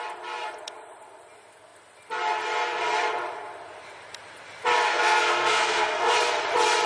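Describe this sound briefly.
Locomotive air horn sounding a chord in a series of blasts: a few long ones.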